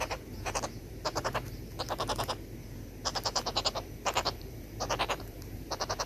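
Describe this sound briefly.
Southern red-billed hornbills calling: a series of rapid clucking bursts, some short and some drawn out, repeating over and over.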